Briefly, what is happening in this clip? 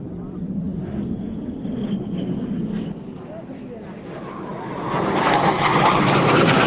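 Surya Kiran team's BAE Hawk jet trainers flying past in formation.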